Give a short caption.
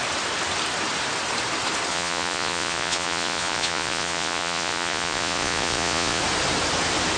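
Heavy rain falling steadily on forest foliage, an even hiss with a few faint single drop ticks.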